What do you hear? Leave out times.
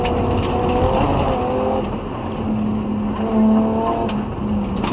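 BMW E30 rally car's swapped-in M50 2.5-litre straight-six, heard from inside the cabin, revving hard through the gears on a gravel stage. Its note climbs again and again and breaks off at each gear change, over the steady rumble of tyres on gravel, with the odd sharp knock.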